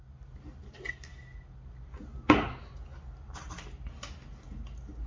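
Scattered clicks and knocks of small metal tools and parts being handled on a workbench, with a sharp knock about two and a half seconds in that stands out above the rest, over a faint steady low hum.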